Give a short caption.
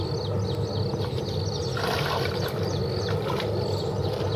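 Pondside outdoor ambience.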